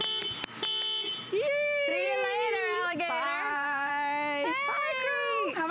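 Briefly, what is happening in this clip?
Women whooping and cheering in long, falling-pitch cries of celebration as a jump-started car comes to life.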